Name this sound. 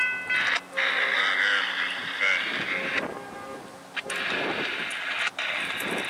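crossing bell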